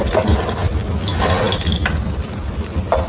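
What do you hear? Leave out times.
Glassware clinking and knocking as a glass pitcher and drinking glasses are handled and set down on a table.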